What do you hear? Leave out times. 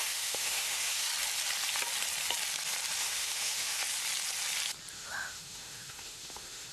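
Small dhela fish frying in hot mustard oil in a metal kadai. A few clicks and knocks of utensils come first.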